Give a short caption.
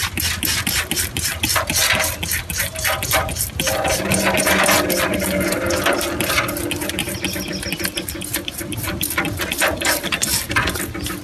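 Handheld trigger spray bottle pumped over and over, each squeeze a short click and hiss of mist, in a quick, steady rhythm.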